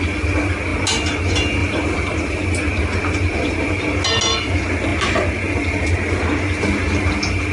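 A metal utensil clinking against a stainless frying pan and plate three times, the loudest clink about three and a half seconds in with a short ring, over a steady low hum.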